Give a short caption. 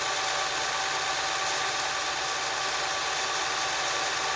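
An engine running steadily at idle.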